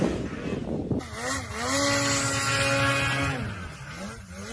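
Snowmobile engine at high revs. For about the first second there is a rushing mix of engine and spray as the sled skims across slushy water. Then the engine's pitch climbs, holds high and steady for about a second and a half, drops, and rises and falls in quick blips near the end as the sled carves a steep powder slope.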